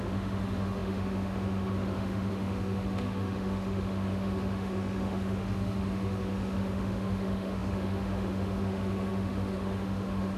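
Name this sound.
machine hum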